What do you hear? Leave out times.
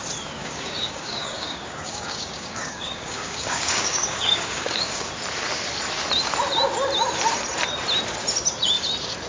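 Himalayan bulbuls (white-cheeked bulbuls) calling: an irregular scatter of short, high chirps, many sliding down in pitch, with a few brief rustling noises.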